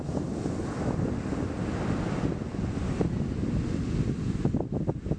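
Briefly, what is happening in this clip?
Sea surf breaking and washing up a sand beach, with wind buffeting the microphone.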